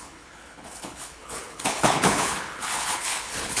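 Grapplers' feet and bodies scuffing, shuffling and rubbing on foam mats and against each other's clothing as they wrestle standing, with louder scuffs about halfway through.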